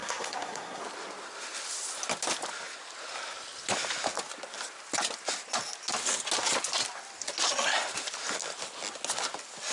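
Irregular sharp knocks and clatters of gear and an oar being handled aboard an inflatable boat. A couple of isolated knocks come first, then a dense run of them through the middle.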